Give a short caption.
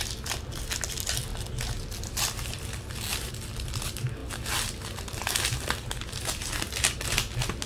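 Wrapper of a football trading-card pack crinkling and tearing as it is opened by hand.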